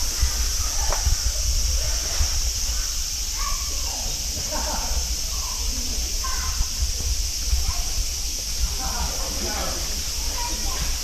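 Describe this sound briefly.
Outdoor ambience: a steady high hiss, a low rumble, and faint, scattered murmured voices.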